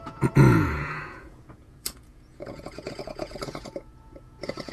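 A loud sound sweeping downward in pitch, then a single sharp click, then two bursts of rapid clicking like typing on a keyboard.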